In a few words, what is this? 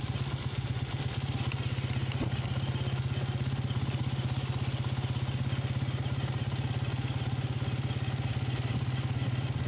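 engine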